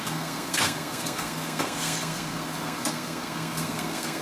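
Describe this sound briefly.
A few scattered light knocks and clicks as a toddler's hands bump and fiddle with a box on a cabinet.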